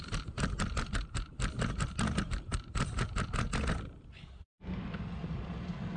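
Bicycle rattling and clattering over a rough, steep path: a quick, uneven run of sharp knocks for about four seconds. After a brief drop-out, a steady rumble of tyres and wind on smooth tarmac, with a low steady hum.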